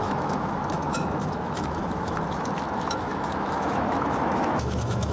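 Wire whisk beating olive oil into a wet herb paste in a glass bowl: a steady swishing with many small clicks of the wires against the glass.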